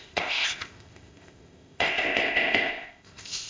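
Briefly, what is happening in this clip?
Metal spoon stirring scrambled tofu in a ceramic bowl, scraping and clinking against the bowl in quick repeated strokes.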